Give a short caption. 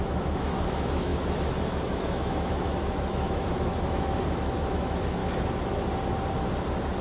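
Washington State Ferries MV Cathlamet's diesel propulsion running under way.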